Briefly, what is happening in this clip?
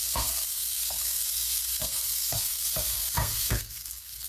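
Sausage patties and melted butter sizzling in an electric skillet.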